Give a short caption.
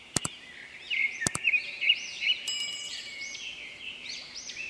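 Birds chirping.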